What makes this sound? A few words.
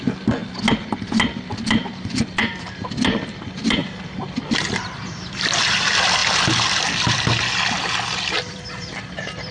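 knife chopping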